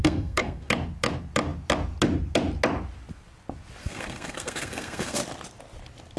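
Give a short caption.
Hammer driving 2-inch galvanized finishing nails through an LP SmartSide siding panel into the shed's wooden framing.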